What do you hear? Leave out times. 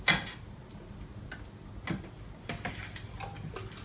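A spatula stirring glue slime in a mixing bowl, clicking and knocking irregularly against the bowl's side, with a few louder knocks spread through. The slime is being worked hard as contact solution is added to activate it.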